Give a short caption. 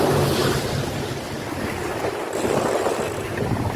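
Wind rushing over the microphone of a moving road bike, with the tyres hissing on wet asphalt.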